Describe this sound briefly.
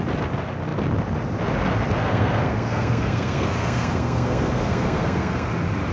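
Road traffic noise heard from inside a moving vehicle.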